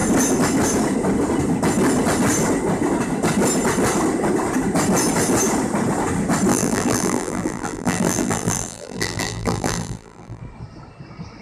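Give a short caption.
Alstom R160B subway train pulling out of the station close by.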